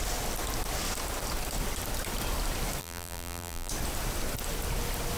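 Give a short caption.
Marinated pork ribs sizzling on a wire grill over charcoal, with many small scattered crackles and pops.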